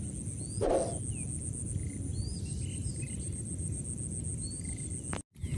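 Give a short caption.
Insects trill steadily at a high pitch over a flooded field.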